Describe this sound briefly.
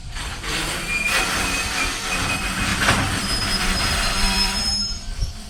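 Container freight wagons rolling past with a low rumble of wheels on rail.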